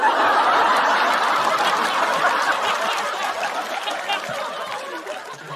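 Studio audience laughing at a punchline, loudest right at the start and slowly dying down.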